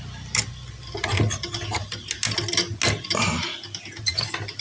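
A few faint, sharp clicks and ticks from hand tools and a CRT TV circuit board being handled, the loudest about three seconds in.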